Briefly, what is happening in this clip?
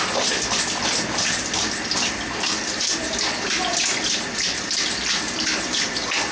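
Water spraying from a handheld shower head onto a wire birdcage and a tiled shower floor: a steady splashing hiss with irregular spattering drops.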